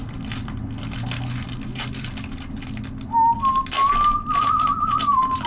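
Trading cards being flicked and shuffled by hand, a quick run of light clicks and foil-wrapper crinkle. From about two and a half seconds in, a person whistles one long wavering note that rises a little and then falls away.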